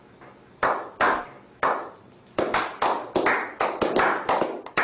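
A small group of people clapping: a slow clap of single, spaced claps that speeds up into quick, overlapping applause from about two and a half seconds in.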